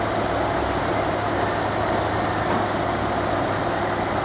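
A Southeastern Class 377 electric multiple unit approaching along the track, making a steady running hum.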